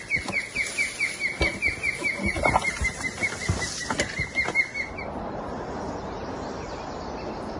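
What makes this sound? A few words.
bird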